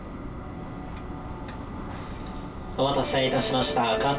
south of Osaka, on a JR train - ride towards the Kansai airport
a metal plate/footbridge moving around in a passage of a moving JR Kansai Airport Rapid Service. various announcements during a stop on one of the stations.
近畿 (Kinki Region), 日本 (Japan), 31 March 2013